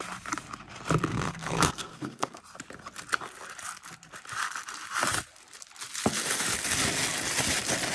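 A small cardboard gift box being handled and opened, with light scrapes and clicks of the flaps. Near the end, tissue paper crinkles steadily as the wrapping is pulled apart.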